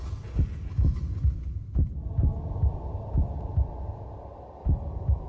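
Slow heartbeat thumping on a soundtrack, a low double beat about once a second, over a steady low hum. The beats drop out for a moment a little before the end, then resume.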